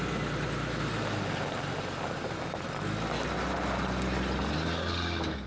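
Jeep Grand Cherokee engine running as the SUV pulls away from the curb, with a steady low engine hum. Just before the end it changes abruptly to a louder, even engine drone heard from inside the cabin while driving.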